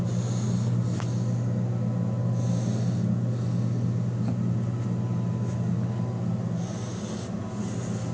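A steady low hum, with short soft breathy hisses every second or two and a single sharp click about a second in.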